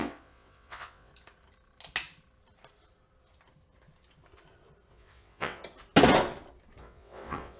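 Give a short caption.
A hammer striking a small transformer on a workbench to break it apart: a few light knocks.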